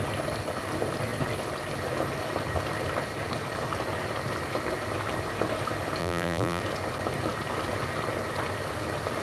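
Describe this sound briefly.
Tomato sauce simmering in a pot: a soft, steady bubbling with scattered small pops.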